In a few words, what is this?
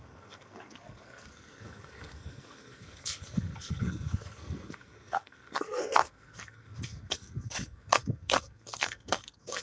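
footsteps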